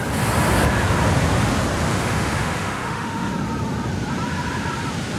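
Ocean surf breaking and washing up the shore, a steady rushing noise.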